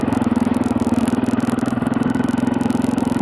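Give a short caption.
KTM 450 EXC single-cylinder four-stroke enduro engine running at low revs while ridden slowly over a rough stony track, with clatter from the tyres and bike over the rocks.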